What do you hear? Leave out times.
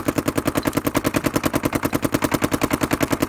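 Planet Eclipse GTEK 170R paintball marker firing a rapid, even stream of shots in two long strings.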